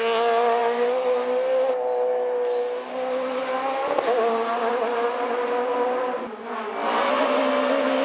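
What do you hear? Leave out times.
Rally car engines revving high as the cars approach and pass, the pitch climbing and falling again and again with short breaks as the drivers change gear and brake for the bends.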